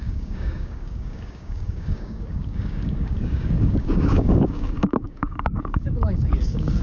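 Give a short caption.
Wind buffeting the microphone of a bicycle-mounted camera as the bike rides along: a loud, steady low rumble.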